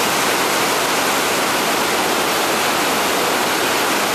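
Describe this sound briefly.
Whitewater river rapids rushing: a steady, loud roar of churning water.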